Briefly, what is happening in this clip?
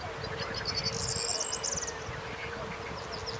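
Evening meadow ambience: a steady insect hum, with small birds singing high-pitched trills.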